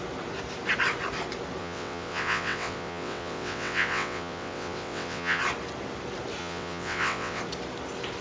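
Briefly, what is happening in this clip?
A chef's knife slicing raw pork belly on a bamboo cutting board.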